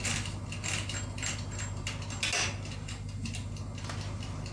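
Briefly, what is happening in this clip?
Mechanical kitchen timer being wound round to 30 minutes.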